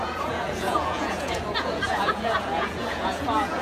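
Crowd chatter: many visitors talking at once, several overlapping voices.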